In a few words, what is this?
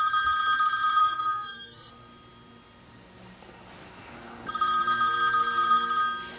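telephone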